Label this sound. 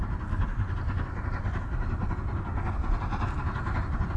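steam locomotive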